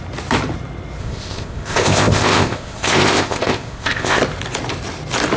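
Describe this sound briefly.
Paper shopping bag crinkling and rustling in irregular bursts and sharp crackles as a cat thrashes on it and paws at a teaser toy rubbing over the paper.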